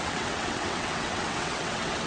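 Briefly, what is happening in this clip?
Pongour Falls, a wide, many-tiered waterfall spilling over rock ledges: a steady, loud rush of falling water, even and unbroken, heaviest in the upper range.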